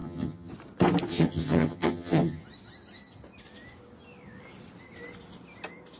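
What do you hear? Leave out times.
Hand tools working on an electric jet pump: scattered metal clinks and knocks, with several bursts of rapid clicking from a ratchet wrench turning fasteners on the pump's motor end.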